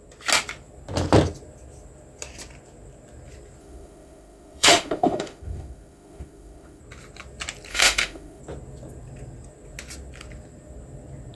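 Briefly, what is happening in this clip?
Plastic toy guns clicking as they are cocked and triggered.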